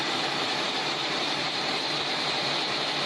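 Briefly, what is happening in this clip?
Scrubber-making machines running, a steady, unchanging mechanical noise.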